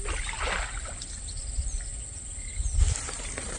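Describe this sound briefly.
Outdoor ambience: wind rumbling on the microphone in a few gusts, with light rustling and a steady high hiss.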